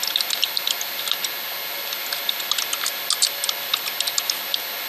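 Computer keyboard typing: a run of quick, irregular key clicks as a command is typed in.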